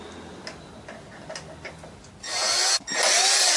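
Cordless drill/driver running, driving a screw into the sheet-metal cover plate of an electric water heater's wiring compartment. It runs in two short bursts starting about two seconds in, with a brief stop between, after faint handling clicks.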